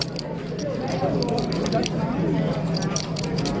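Poker-room background of many overlapping voices chattering, with frequent sharp clicks of clay poker chips being handled and stacked.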